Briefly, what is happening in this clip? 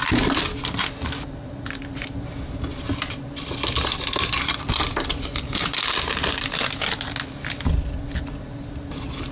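Shiny plastic wrappers crinkling and rustling as they are handled.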